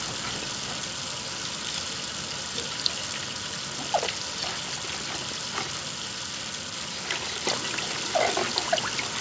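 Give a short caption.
Kitchen tap running faintly into a sink while dishes are washed by hand.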